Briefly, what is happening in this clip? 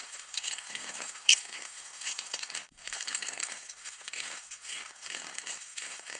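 A knife cutting and scraping through a splintered tree limb, with steady crackling and rustling and a few short, sharp squeaky scrapes.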